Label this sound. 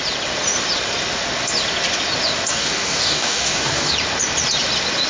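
songbird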